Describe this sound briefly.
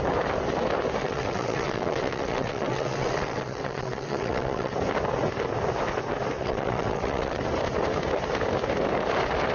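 Motorboat running at speed: wind buffeting the microphone over the steady drone of the boat's engine and the rush of water past the hull.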